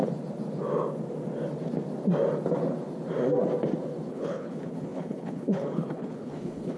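Bouldering climber's effortful breathing with short strained grunts while mantling onto the top of a boulder, mixed with a few sharp scuffs and taps.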